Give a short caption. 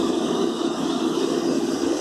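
Horizontal directional drilling rig's engine running steadily under load.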